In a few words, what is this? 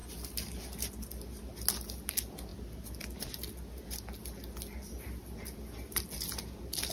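kitten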